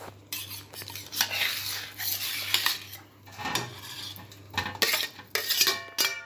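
Flat metal spatula scraping and clinking against stainless-steel plates as cut pieces of set gram-flour batter are pushed and slid from one plate onto another, in a string of irregular scrapes.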